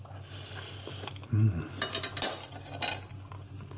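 Metal fork clinking and scraping against a ceramic dinner plate: a run of light clicks with one sharper clink about two and a half seconds in, as the fork is set down on the plate.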